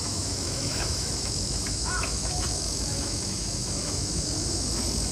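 A steady, high-pitched insect drone, with a few faint irregular clicks from a polar bear chewing on a whole salmon.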